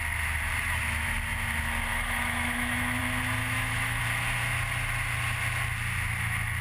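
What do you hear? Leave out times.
Triumph Trophy motorcycle engine under way on the road, its pitch rising and falling several times as the rider speeds up, changes gear and eases off. Strong wind rush on the bike-mounted microphone runs underneath.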